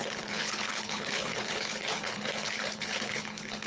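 Foil blind-bag packet crinkling as it is squeezed and handled, an irregular run of crackles.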